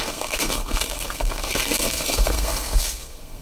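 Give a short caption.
Trading card packs and cardboard card boxes being handled on a table.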